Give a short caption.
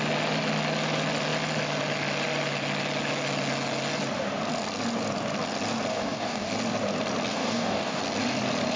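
Supercharged engine of a two-wheel-drive pulling truck idling with a steady low note while hooked to the sled.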